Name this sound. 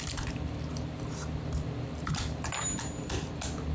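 knife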